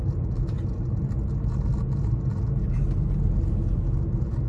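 Steady cabin noise of a Maruti Swift VXi on the move: its 1.2-litre four-cylinder petrol engine holds an even note under a low road and tyre rumble, with no revving.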